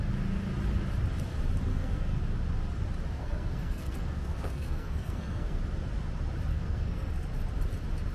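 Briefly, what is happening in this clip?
Busy street traffic: a steady low rumble of passing cars and engines, with engine hums that rise and fade as vehicles go by.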